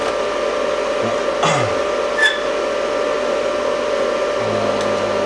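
Steady whir of a small electric blower or fan motor running on the workbench, with a constant hum. A faint click comes about two and a half seconds in.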